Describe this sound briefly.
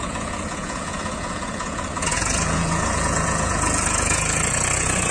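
Diesel engines running at idle, a farm tractor and a backhoe loader.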